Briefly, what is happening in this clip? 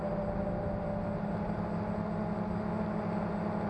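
Phantom quadcopter's motors and propellers, running under Pixhawk flight control and heard from a camera mounted on the drone: a steady multi-tone buzzing hum whose pitches drift slightly as the throttle changes.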